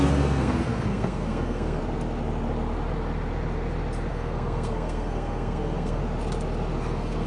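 Diesel engine of an excavator working a processor head, dropping from working revs to a steady idle about a second in, with a few faint clicks over the idling drone.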